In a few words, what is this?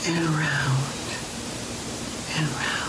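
woman speaking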